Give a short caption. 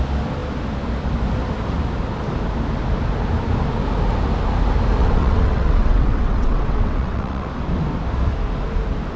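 A compact SUV driving slowly past at the curb.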